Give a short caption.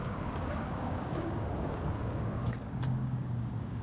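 Street traffic.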